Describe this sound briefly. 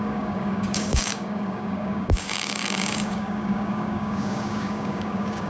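MIG welder arc crackling in five short bursts.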